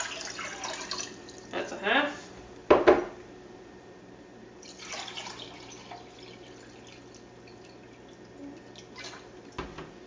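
White vinegar poured into a pot of water from a glass measuring cup, and the cup refilled from a plastic gallon jug: liquid splashing near the start and again about four and a half seconds in. A louder knock comes about two and a half seconds in.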